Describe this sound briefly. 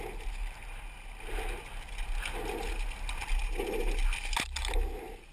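A downhill mountain bike rolling down a dirt trail, heard from a helmet camera.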